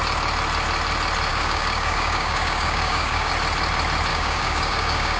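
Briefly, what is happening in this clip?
Steady low hum with a rushing noise at a diesel fuel pump while a truck's tank fills.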